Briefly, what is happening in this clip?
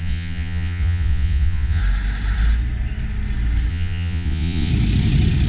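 Steady diesel engine drone inside a John Deere 8870 tractor cab.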